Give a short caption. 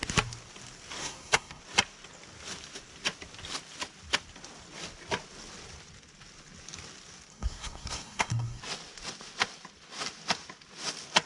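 Tea-harvesting shears snipping through tea bushes.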